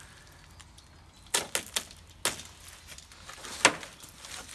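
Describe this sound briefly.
A handful of separate sharp clicks and knocks.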